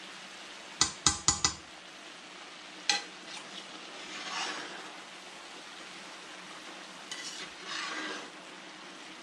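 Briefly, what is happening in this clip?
Food sizzling in a large frying pan while a metal spatula stirs and scrapes through it. Two runs of sharp metal taps of the spatula on the pan.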